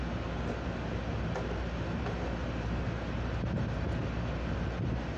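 Steady low machinery hum and wind noise on the microphone, with a sharp click about one and a half seconds in and a few light knocks around three and a half and four and a half seconds in.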